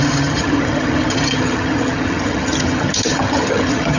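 Small metal tools and the workpiece handled on a jeweller's bench: a few light clicks, about one and a half seconds in and again around three seconds, over a faint steady low hum.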